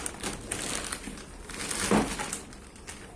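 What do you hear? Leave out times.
Plastic packaging crinkling and rustling as a shrink-wrapped backpack is pulled out of a plastic mailer bag and handled.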